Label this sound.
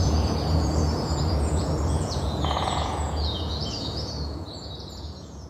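birds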